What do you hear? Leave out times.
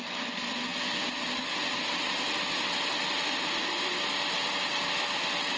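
A few light clicks.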